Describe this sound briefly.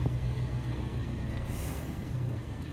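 Semi truck's engine running steadily while driving, heard from inside the cab as a low rumble.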